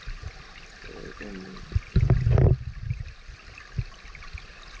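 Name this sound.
stream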